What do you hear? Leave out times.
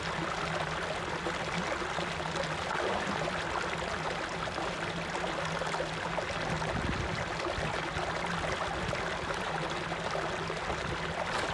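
Water gushing steadily from a pipe outlet into a pond.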